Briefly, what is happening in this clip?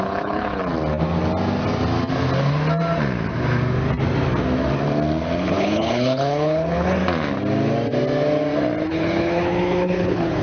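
A run of sports cars accelerating hard, one after another, including an Alfa Romeo Giulia and a V8 Maserati GranTurismo. Each engine revs up in rising sweeps that drop back at each gear change and climb again.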